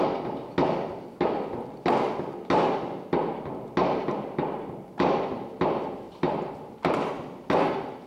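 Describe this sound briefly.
Tibetan Rebe dance hand drums, flat frame drums on handles, struck with curved beaters by several dancers in unison.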